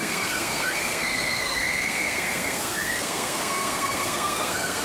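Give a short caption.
Water rushing down a log flume chute in a steady wash as a log boat of riders slides down it, with drawn-out high shrieks gliding over the rush.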